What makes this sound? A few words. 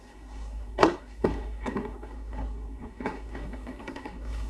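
plastic cabinet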